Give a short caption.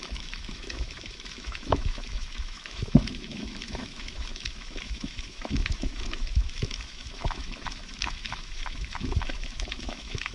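Underwater reef ambience heard through a camera housing: a steady scatter of sharp clicks and crackles over low, surging rumbles of moving water.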